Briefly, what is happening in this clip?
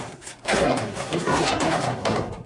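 New steel floor pan being worked down into a 1966 Ford F100 cab floor: sheet metal scraping, rattling and banging against the old floor in a run of irregular loud bursts.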